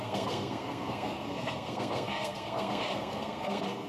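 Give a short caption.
JR West 125 series single-car electric train running, heard from inside the car.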